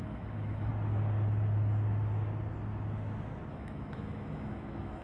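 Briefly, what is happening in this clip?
A low droning hum that swells and fades over a background hiss.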